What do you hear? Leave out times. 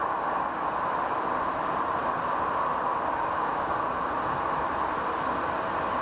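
Inside a Siemens S200 (LRV4) light-rail car running at speed through the Twin Peaks Tunnel: a steady, loud rolling noise of wheels on rail, with a faint high whine above it.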